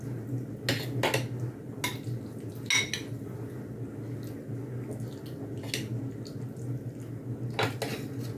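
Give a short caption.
Metal spoon clinking and scraping against a glass bowl and a square metal food mould while diced salmon is spooned in and pressed down. Scattered light clinks.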